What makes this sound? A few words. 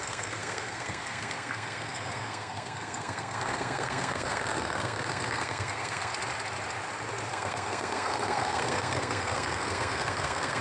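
model train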